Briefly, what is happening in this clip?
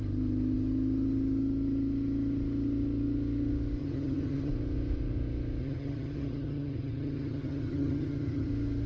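Motorcycle engine running steadily under way, heard from on the bike with wind and road noise.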